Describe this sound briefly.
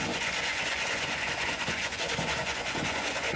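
Shaving brush working lather on a wet face: quiet, rapid swishing strokes of the bristles through the foam.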